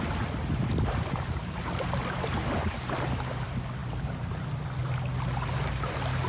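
Outdoor shoreline ambience: small waves lapping and wind on the microphone, with a low steady drone underneath that grows clearer about halfway through.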